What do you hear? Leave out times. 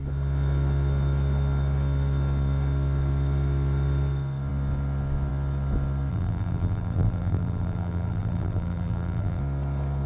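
Yamaha 3 hp outboard motor running steadily under way, pushing a loaded canoe.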